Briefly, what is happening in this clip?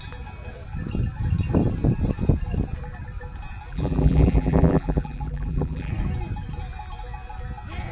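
Flock of sheep and goats with livestock bells clinking and animals bleating now and then, among many small knocks and rustles.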